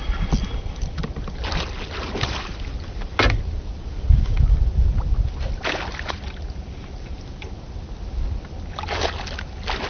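A hooked pike splashing at the water's surface beside the boat several times, over a low rumble of wind on the microphone, with a sharp knock about three seconds in.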